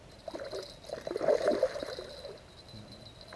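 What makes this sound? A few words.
water splashing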